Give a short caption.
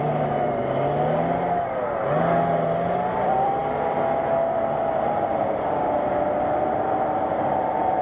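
Off-road 4x4 engines revving hard on a sandy course, the pitch climbing and dropping again and again as the drivers shift gears and work the throttle.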